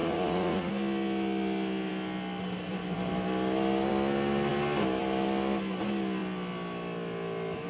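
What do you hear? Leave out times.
In-car sound of the Cadillac V-Series.R GTP prototype's V8 engine at racing speed.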